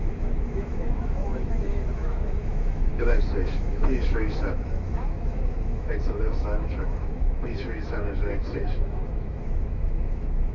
Atlanta, East Lake
MARTA East Lake to North Avenue 10/20/09 0637am
Fulton County, Georgia, United States of America